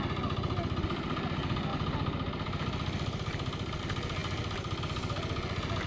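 An engine running steadily at an even, rapid beat, as if idling.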